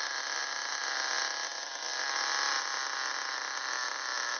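Small glow-fuel nitro engine of an RC buggy idling steadily after start-up, a buzzy, high-pitched running sound.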